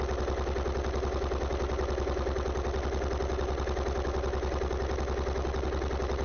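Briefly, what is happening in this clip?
Yamaha SR400's air-cooled single-cylinder four-stroke engine running at a steady speed, its even exhaust pulses unchanged throughout with no revving.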